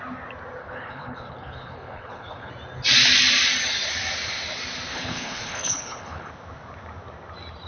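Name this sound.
air brake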